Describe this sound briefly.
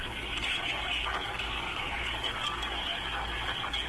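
A phone on speaker, ringing out.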